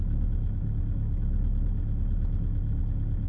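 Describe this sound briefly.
Rally car's engine idling at the stage start.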